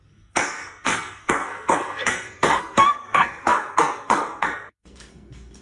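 One person clapping slowly, about a dozen sharp hand claps close to three a second, each ringing out briefly. The clapping stops abruptly about four and a half seconds in.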